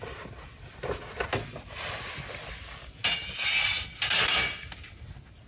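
Handling sounds at a small wood fire: scattered light clicks and knocks, a sharp click just after three seconds, then a louder short metal clatter and scrape around four and a half seconds as a grill grate is set onto a steel fire pit.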